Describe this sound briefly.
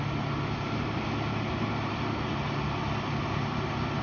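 Wirtgen cold milling machine grinding the surface off a concrete deck: a loud, steady diesel hum under load mixed with the continuous grinding of the cutter drum on concrete.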